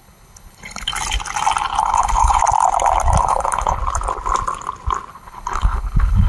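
Tea poured from a soot-blackened camping kettle into an enamel mug, a steady trickling splash that starts about a second in and fades after a few seconds. A low rumbling comes in near the end.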